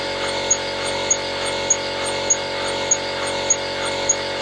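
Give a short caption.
Home-built single-cylinder, double-acting model steam engine running slowly on compressed air.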